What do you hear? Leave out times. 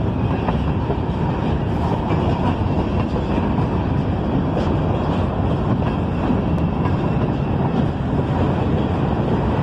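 Freight train cars rolling past on the rails, a steady loud rumble of wheels on track.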